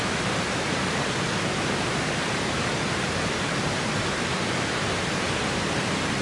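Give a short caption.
Water rushing over a low concrete weir and across rocks: a steady, unbroken rushing with no change over the whole stretch.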